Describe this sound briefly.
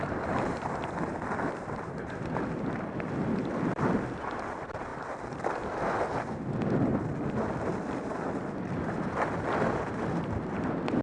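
Wind rushing over a helmet-mounted camera's microphone while skiing downhill, mixed with skis hissing and scraping on packed snow.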